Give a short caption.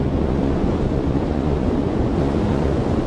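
Wind rush and engine noise on the onboard camera of a large model airplane in flight.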